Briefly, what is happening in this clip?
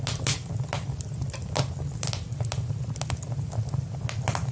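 Wood fire crackling, with irregular sharp pops and snaps over a low steady hum.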